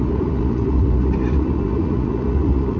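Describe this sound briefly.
Cabin noise inside a Boeing 737 MAX 8 with its CFM LEAP-1B engines running.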